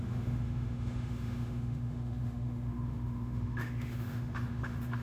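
A steady, low engine-like hum running without a break, with a few light clicks about four to five seconds in.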